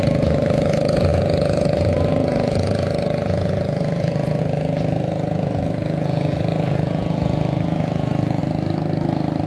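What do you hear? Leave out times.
A small engine running steadily, a constant drone.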